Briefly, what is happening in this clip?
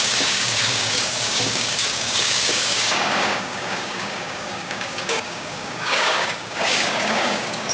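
Water noise in an udon kitchen: udon noodles boiling in a noodle cooker and being rinsed by hand in a net under a running tap, with water gushing and splashing.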